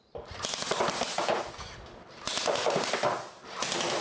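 Home-made full-auto Coke-bottle Gatling gun firing: a fast clattering rattle of shots in three bursts, the first about two seconds long, the next two shorter.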